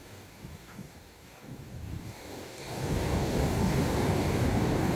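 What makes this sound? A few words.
ocean waves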